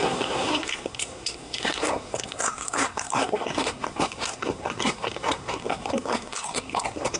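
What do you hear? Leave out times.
Wet, close-miked chewing of marinated raw shrimp in chili sauce: a dense run of smacking and crunching bites.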